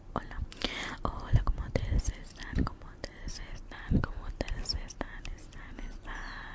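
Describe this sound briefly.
Inaudible whispering with wet mouth clicks, right up against a handheld recorder's microphones, mixed with a few low thumps from hand movements close to the recorder.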